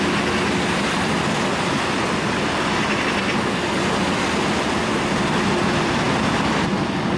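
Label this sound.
ship engine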